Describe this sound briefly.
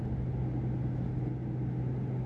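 Mercedes-Benz O-500RSD double-decker coach heard from inside its upper deck.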